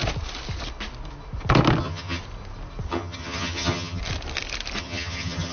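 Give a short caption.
A clear plastic packaging bag crinkling and rustling as it is handled.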